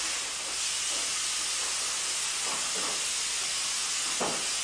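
A steady hiss, with a few faint knocks, the clearest near the end.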